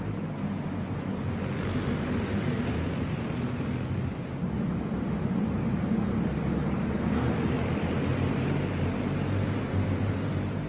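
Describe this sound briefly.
A pack of clone-engine racing karts, small single-cylinder four-stroke engines, running hard around an indoor track, a loud continuous blare of several engines that swells and eases a little as the karts pass.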